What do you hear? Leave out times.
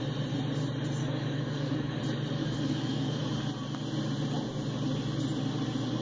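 Steady low engine rumble at an even level throughout, with no rise or fall.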